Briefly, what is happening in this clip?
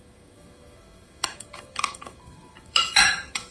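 A small glass dish and wooden chopsticks clinking against a glass mixing bowl while tuna is scraped into it: a scattered series of sharp, lightly ringing clinks.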